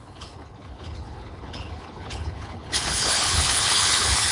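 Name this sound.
steam locomotive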